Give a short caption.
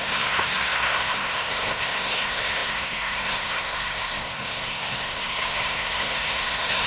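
Spiced potatoes and gourd frying in a steel wok with a steady sizzle, scattered clicks from a wooden spatula stirring against the pan.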